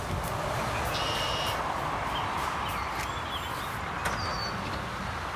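Outdoor ambience: a steady low rumble, with a bird calling about half a second in and again at the end, and a few faint chirps between.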